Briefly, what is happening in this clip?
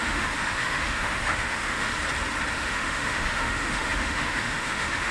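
Bucket-wheel sand washing machine and its belt conveyors running, a steady mechanical noise that does not change.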